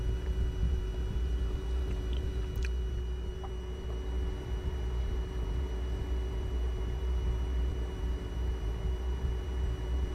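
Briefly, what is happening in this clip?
Steady low hum with a few faint fixed tones over it, the background noise of a desk microphone.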